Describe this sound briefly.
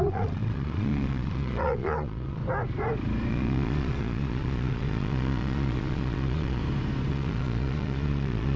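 ATV engine running steadily under way.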